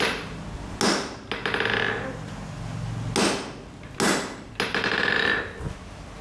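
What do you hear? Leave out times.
Hand hammer striking a red-hot steel rebar bar on an anvil while forging it to shape.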